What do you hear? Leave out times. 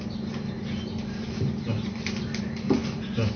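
Plastic nursery polybag crinkling and tearing as it is worked off a plant's root ball, with scattered rustles and small clicks, over a steady low hum.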